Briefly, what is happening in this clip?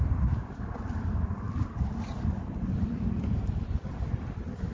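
Gusty wind rumbling on the microphone outdoors, low and uneven.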